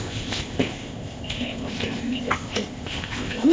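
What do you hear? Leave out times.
Hands folding and kneading glitter into white slime, making scattered small clicks and sticky snaps.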